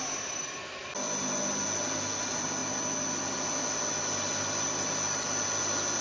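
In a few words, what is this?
milling machine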